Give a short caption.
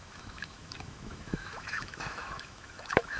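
Choppy sea water sloshing and splashing against a camera held at the surface, with irregular slaps of small waves.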